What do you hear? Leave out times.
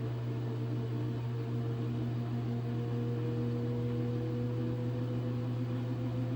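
Direct-drive top-load washing machine spinning its drum: a steady motor hum with whining tones that climb slowly in pitch throughout.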